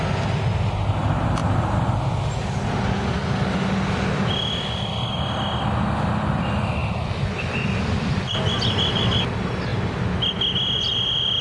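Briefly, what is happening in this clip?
City buses and street traffic.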